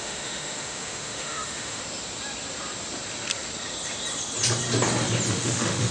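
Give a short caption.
Outdoor background with a steady high tone and short high falling chirps.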